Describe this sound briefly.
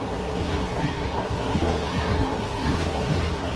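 Passenger express hauled by a WAP-7 electric locomotive, passing at speed.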